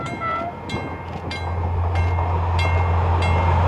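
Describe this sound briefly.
ADtranz DE2000 diesel-electric locomotive hauling an InterCity passenger train past.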